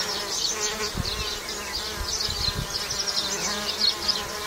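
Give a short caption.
Solitary bees buzzing in flight around a nest of reed tubes, a wavering buzz that rises and falls as they pass close.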